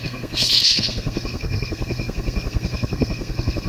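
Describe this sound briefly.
Union Hugger ceiling fan with a large cast iron spinner motor running with a steady hum.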